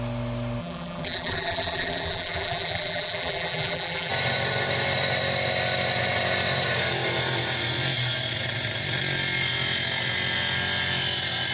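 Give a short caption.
Wet diamond-blade glass saw running steadily.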